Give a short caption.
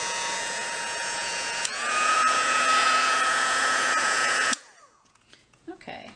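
Craft heat gun running with a steady whine and rush of air.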